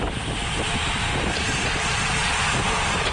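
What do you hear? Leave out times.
Steady wind buffeting on a microphone carried on a road bicycle racing at speed, dense and rumbling, with no clear engine or voice.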